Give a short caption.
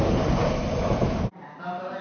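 Tobu 30000 series electric train pulling out of the station, its inverter and traction-motor whine rising steadily in pitch as it gathers speed, over wheel and rail noise.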